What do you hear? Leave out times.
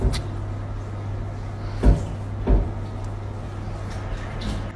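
Cats on a kitchen counter: a few soft knocks over a steady low hum.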